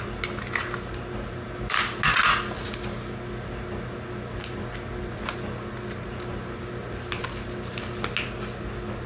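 Folded origami paper being handled: soft rustles and small clicks, with a brief burst of louder crinkling, three quick strokes, about one and a half to two seconds in.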